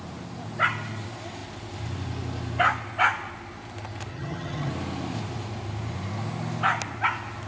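Formula Offroad buggy's engine working hard up a steep sand hill, revving up and down in slow swells of pitch. A few short, sharp calls cut in over it, the later ones in pairs.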